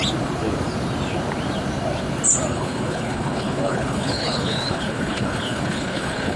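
Outdoor ambience: a steady low background rumble with small birds chirping now and then, and one short, sharp high chirp about two seconds in.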